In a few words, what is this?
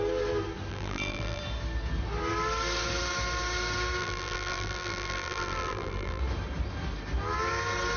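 train whistle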